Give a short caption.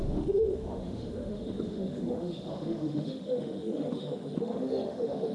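Birds chirping and cooing, with short chirps repeating throughout and lower calls, mixed with faint distant voices and a few light knocks.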